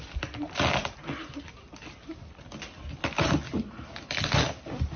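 Duct tape and packing tape being torn and ripped off a heavily wrapped present, in a few short, noisy bursts with rustling of the wrapping between them.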